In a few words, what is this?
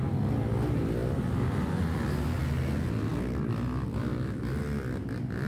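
dirt bike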